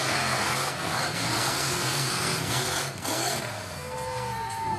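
Monster truck engines running loud and revving hard as two trucks race across a dirt track, the engine note stepping up and down. About three and a half seconds in, rising and falling whines come through above the engines.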